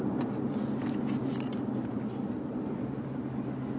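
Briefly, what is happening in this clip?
Dodge Magnum R/T's 5.7-litre HEMI V8 through a Flowmaster American Thunder exhaust, heard from inside the cabin as a steady low hum while cruising at about 1500 rpm.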